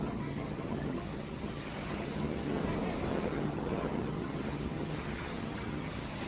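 Steady, loud rushing noise of a fire hose jetting water into a burning warehouse, mixed with the noise of the fire itself, swelling slightly in the middle.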